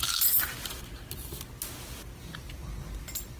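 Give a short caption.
Clear plastic shim cases being opened and handled: scattered sharp clicks and taps, with two short rustling scrapes.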